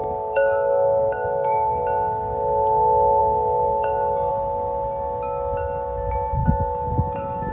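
Two Corinthian Bells tubular wind chimes, a 50-inch and a 30-inch, both tuned to the scale of A, struck by their clappers again and again and ringing in long, overlapping deep tones. Near the end come a couple of low gusts of wind on the microphone.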